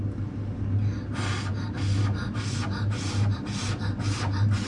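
A child blowing on a spoonful of hot jam to cool it: a quick series of short puffs of breath, about two to three a second, starting about a second in, over a steady low hum.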